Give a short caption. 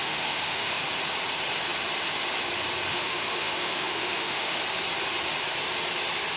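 Milwaukee core drill running steadily, coring into concrete.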